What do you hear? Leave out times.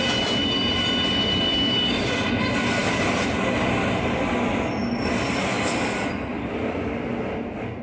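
CAF metro train rolling slowly on its steel wheels on rails.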